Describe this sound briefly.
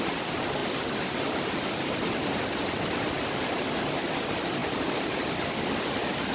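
Waterfall pouring in heavy flow, a steady loud rush of falling water, swollen by recent rain.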